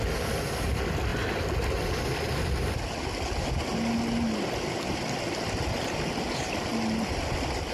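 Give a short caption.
Shallow river flowing over rocks and small rapids: a steady rushing, babbling water noise.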